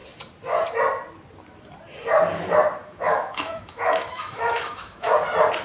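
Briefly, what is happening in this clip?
A dog barking repeatedly in short runs of a few barks each.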